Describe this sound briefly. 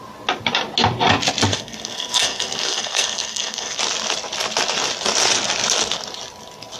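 Clear plastic packaging bag crinkling and rustling as parts of a grooming kit are pulled out of it by hand.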